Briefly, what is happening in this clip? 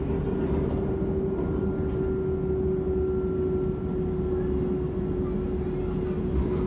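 Metro train running through a tunnel, heard from inside the car.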